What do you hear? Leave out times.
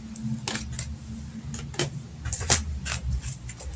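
Oracle cards being handled: scattered light clicks and taps as a card is set on a small wooden easel stand.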